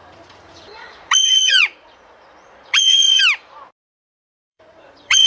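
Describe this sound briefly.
Roadside hawk calling.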